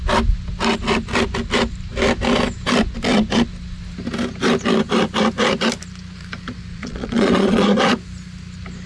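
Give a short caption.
Utility knife scoring cement board along a metal level used as a straightedge.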